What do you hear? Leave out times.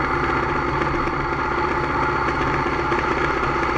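Motorcycle engine running at a steady cruise, heard from the bike itself.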